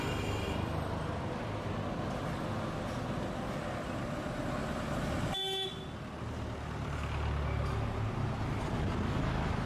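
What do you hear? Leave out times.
Street traffic: engines and tyres running steadily.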